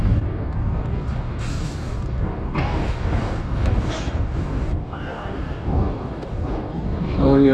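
Wind buffeting the microphone on open water, a steady low rumble throughout, with faint bits of voice and a short louder voice sound near the end.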